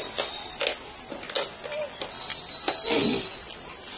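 A steady, high-pitched drone of crickets, with sharp pops from the open wood fire scattered through it.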